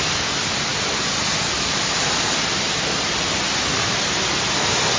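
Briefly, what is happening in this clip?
Self-serve car wash high-pressure wand blasting a steady jet of water against an SUV's body panels, a loud continuous hiss.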